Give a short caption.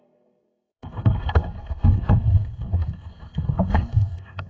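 Kayak paddling: paddle blades splashing and dipping in the water in irregular strokes, with knocks and a low rumble on the microphone.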